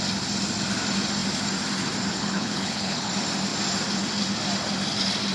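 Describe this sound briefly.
Freight train of ethanol tank cars rolling through a junction, a steady rumble and rattle of wheels on rail over the diamond crossings.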